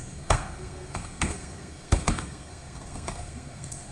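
Computer keyboard being typed slowly: about seven separate key clicks, unevenly spaced, as a terminal command is entered.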